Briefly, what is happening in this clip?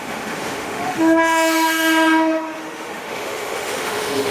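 A Bangladesh Railway GT18LA-2 diesel-electric locomotive hauling a long metre-gauge passenger train approaches and passes.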